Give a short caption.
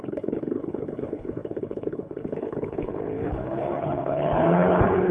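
Paramotor trike's Fresh Breeze Monster two-stroke engine, fitted with a rebuilt silencer, being throttled up for takeoff.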